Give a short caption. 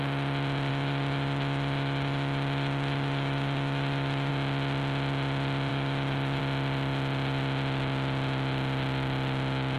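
Motorcycle engine running at a steady cruising speed, heard loud and close from the moving bike, as a constant low hum that does not change in pitch. Wind and road rush sound over it.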